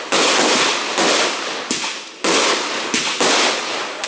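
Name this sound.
fireworks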